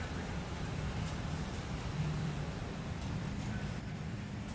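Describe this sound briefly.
Steady low rumble of road traffic.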